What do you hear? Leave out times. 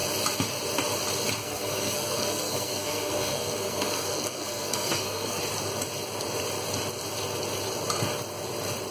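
Diced courgettes sizzling in a frying pan as they are stirred and tossed with a spatula, the spatula scraping and clicking against the pan.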